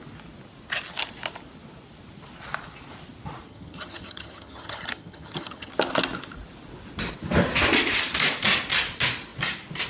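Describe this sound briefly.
Hands handling AKG N20U in-ear earphones, their cable and a carrying case on a woven table mat: scattered faint rustles and small clicks.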